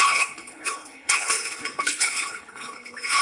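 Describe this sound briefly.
Metal spoon stirring beef and rice in an aluminium pot, with irregular clinks and scrapes against the pot.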